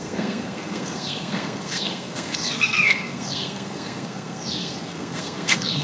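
A bird calling over and over, faintly: short chirps that slide downward in pitch, about one a second, with one louder call a little after two and a half seconds in.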